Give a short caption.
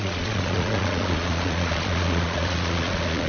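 Floodwater rushing and splashing steadily as a vehicle ploughs through it, with a steady low engine drone underneath.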